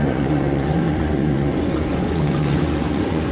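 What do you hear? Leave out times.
Small waves lapping and trickling on a sandy lakeshore over a steady low hum, with a few faint, short high chirps scattered through.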